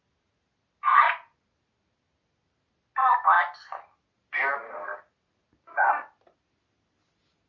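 Necrophonic ghost-box app playing through a phone speaker: about four short, chopped bursts of garbled voice-like sound with dead silence between them. The uploader takes them for spirit voices saying "good vibes here".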